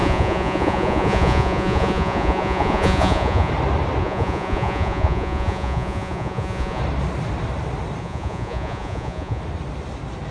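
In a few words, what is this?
train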